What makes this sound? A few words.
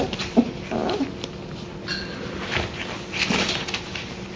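puppy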